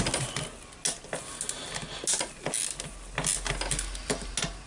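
Hand ratchet wrench clicking in short, uneven strokes as a socket loosens the housing screws of a Hilti TE1000-AVR demolition hammer.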